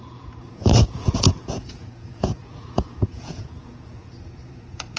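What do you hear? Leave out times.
Scattered taps and clicks on a laptop keyboard and touchpad.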